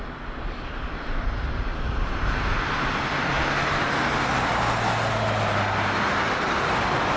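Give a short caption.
Jet aircraft passing close by.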